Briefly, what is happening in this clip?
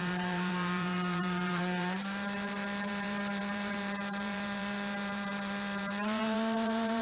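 Air rushing past a model aircraft's onboard camera while its motor is throttled back.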